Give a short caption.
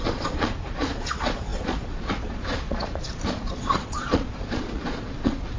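Pink carbonated ice being bitten and chewed.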